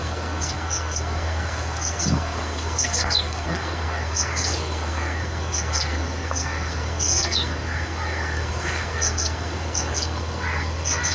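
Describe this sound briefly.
Several birds calling in farmland: many short, high chirps and crow caws.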